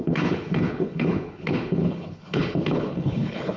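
Hammer striking a tapping block against the edge of a wooden parquet plank: a run of sharp knocks, about two a second. The blows drive the tongue-and-groove joint between two glued-down rows closed.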